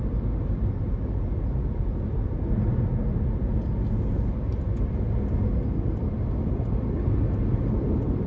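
Road noise inside a moving car's cabin: a steady low rumble from tyres and engine while driving.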